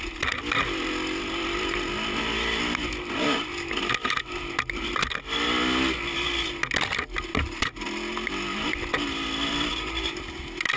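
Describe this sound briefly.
Dirt bike engine revving up and down over and over as the throttle is worked on a rough trail. Frequent sharp knocks and clatters come from the bike jolting over the ground.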